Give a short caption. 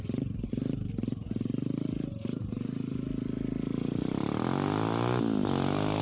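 Kawasaki KLX single-cylinder four-stroke dirt bike engine revving as it pulls away across grass, fading as the bike rides off.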